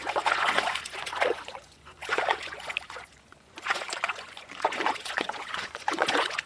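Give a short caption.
Hooked rainbow trout thrashing at the surface of the shallows as it is reeled in to shore, water splashing and sloshing in repeated irregular bursts.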